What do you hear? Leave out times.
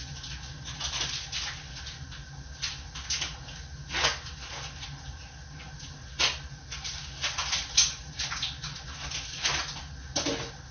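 Scattered clicks, taps and knocks of kitchen handling over a low steady hum: a plastic-wrapped soy chorizo is handled and a knife is fetched from the counter.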